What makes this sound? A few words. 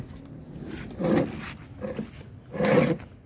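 toy car wheels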